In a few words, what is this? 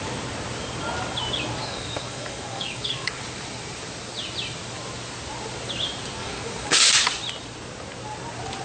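air rifle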